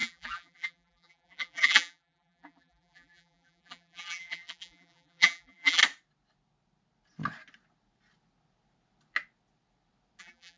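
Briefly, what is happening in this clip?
Hard plastic clicks, taps and scrapes as a WE G18c airsoft pistol is worked into a 3D-printed PLA folding-gun shell. Irregular small clicks, with a few louder snaps and one duller knock.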